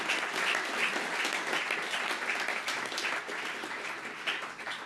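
Audience applauding: many hands clapping in a hall, thinning out toward the end.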